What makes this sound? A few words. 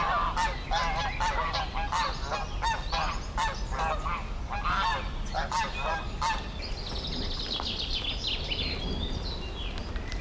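goose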